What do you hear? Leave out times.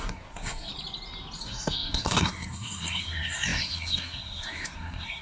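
Wild birds singing and chirping across an open field, over a low steady wind rumble on the microphone.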